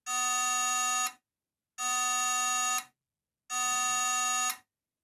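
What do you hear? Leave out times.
Failed hard disk drive with a dead logic board, its platters not spinning.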